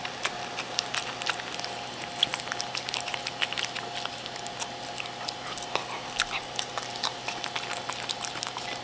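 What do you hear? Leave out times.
Cream poodle eating moist food from a bowl up close to the microphone: a continuous run of small, irregular wet licking and chewing clicks, over a faint steady hum.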